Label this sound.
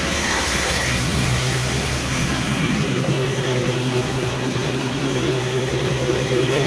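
tractor engine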